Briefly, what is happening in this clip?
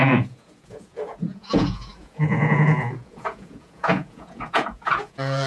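A goat bleating repeatedly.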